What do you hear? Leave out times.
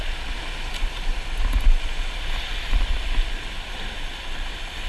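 Ocean surf washing and foaming over shoreline rocks in a steady hiss, with wind gusting on the microphone in repeated low rumbles.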